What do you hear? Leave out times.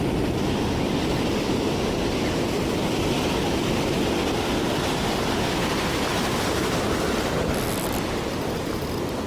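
Ocean surf washing and breaking on a sandy beach, with wind on the microphone. The wash swells louder a couple of times as waves run in.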